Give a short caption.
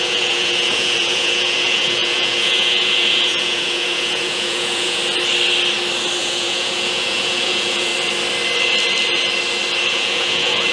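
A table saw running steadily while a large sheet of quarter-inch Baltic birch plywood slides across its table.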